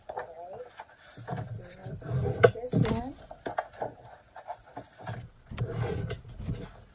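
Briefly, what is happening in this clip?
Sheets of scored cardstock being folded and their creases pressed flat with a bone folder on a desk: a run of rubbing strokes, paper rustles and light knocks.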